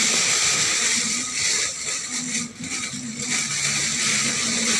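Plastic bag of cornstarch rustling and crinkling as a hand digs a spoon into it to scoop out a spoonful, louder in the first two seconds.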